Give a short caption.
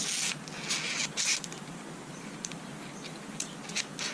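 Hands handling a bicycle chain keeper (dummy hub) and its quick-release skewer: short rustling scrapes and a few small sharp clicks, scattered and irregular.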